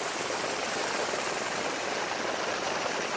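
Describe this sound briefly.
Helicopter rotor and engine noise heard from on board: a loud, steady rush with a thin high whine above it.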